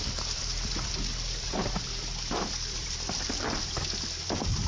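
Natural spring waterfall splashing and trickling in a steady hiss, with single drops or splashes standing out about once a second.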